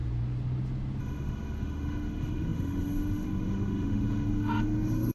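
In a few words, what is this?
puppy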